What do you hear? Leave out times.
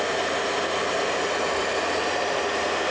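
Sherp N 1200's three-cylinder diesel engine running with a loud, steady rushing noise as its exhaust gas is fed into the flattened tires to reinflate them.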